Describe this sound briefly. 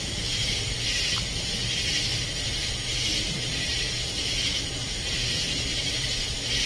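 Chorus of night-singing insects: a steady high-pitched buzzing that pulses in an even rhythm, with a low rumble underneath.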